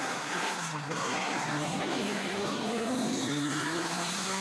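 Off-road racing buggy's engine revving hard: the pitch dips about a second in, then climbs slowly and steadily as it accelerates.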